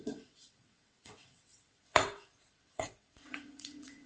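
A few soft clicks and knocks of dishes being handled on a table, the sharpest about two seconds in, with a faint low steady tone near the end.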